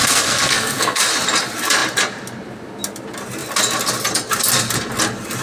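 Aluminium step ladder clattering as it is set up and climbed: a run of sharp metal knocks and rattles that pauses around the middle and starts again about three and a half seconds in.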